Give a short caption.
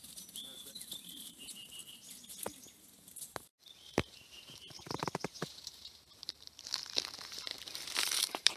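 Nine-banded armadillo rooting and scratching through dry leaf litter.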